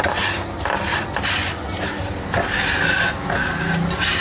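Spatula scraping and knocking against a glass mixing bowl while stirring flour into melted butter and sugar: a steady rubbing scrape with irregular sharp clicks as the spatula hits the glass.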